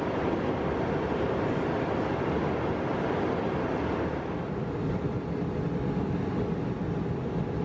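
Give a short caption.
Airbus A321 cabin noise in flight.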